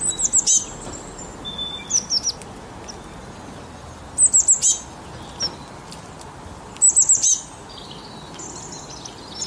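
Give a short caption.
Small songbird calling.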